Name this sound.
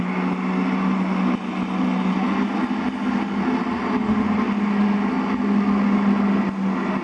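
RC boat motor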